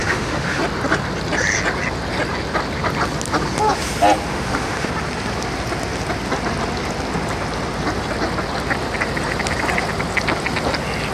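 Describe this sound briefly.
Mallards calling from a flock on the water.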